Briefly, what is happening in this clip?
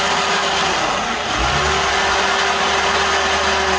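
Corded electric drill running under load, boring into hardwood with a steady motor whine and cutting noise.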